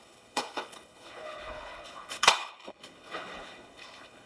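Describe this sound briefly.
Light metallic clicks and taps from miniature metal kitchenware, a tiny kettle and pan being handled: a few scattered ticks.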